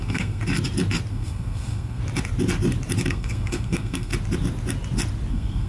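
Steel dip-pen nib scratching faintly across textured hanji-style paper in a run of short, uneven strokes as letters are written. The pen is writing poorly with a scratchy drag, which the writer puts down to the nib.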